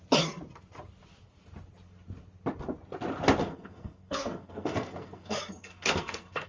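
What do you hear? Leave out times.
A door being closed.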